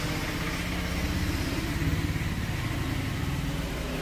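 A motor or engine running steadily with a low drone.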